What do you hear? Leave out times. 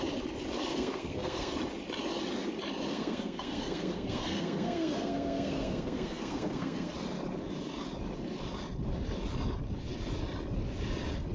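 A camel being hand-milked.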